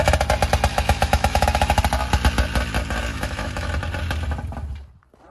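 Two-stroke motorized-bicycle engine firing up on its pull start and running with a rapid popping beat, then fading and dying about four and a half seconds in as it runs out of gas.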